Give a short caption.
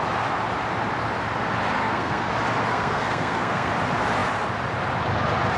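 Steady freeway traffic noise.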